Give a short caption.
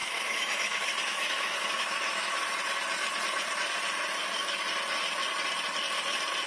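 High-speed magnetic stirrer running steadily at about 2,500 rpm, its motor and spinning stir bar making a constant high whir while stirring a vortex in a beaker of water.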